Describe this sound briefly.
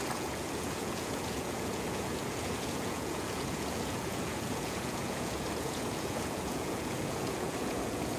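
Inflatable hot tub's bubble jets running, the water churning and frothing in a steady, unbroken rush.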